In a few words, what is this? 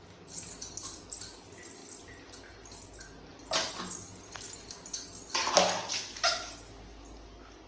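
water splash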